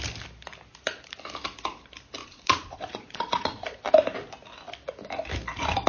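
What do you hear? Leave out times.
Clear ice cubes being bitten and chewed, a long run of irregular sharp crunches.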